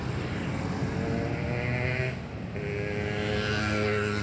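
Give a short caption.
A coach bus passing with its engine running while sounding a multi-tone basuri horn in several held notes.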